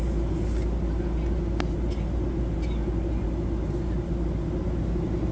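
Steady cabin drone of a Boeing 737-800 in flight: a deep rumble of engines and airflow with a constant hum. The laminated safety card rustles briefly as it is pulled from the seat-back pocket at the start, and there is a single light click a little under two seconds in.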